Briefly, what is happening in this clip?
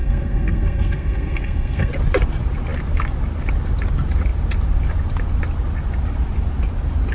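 A person biting into and chewing a loaded chili dog.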